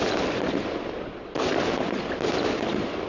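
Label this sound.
firework cake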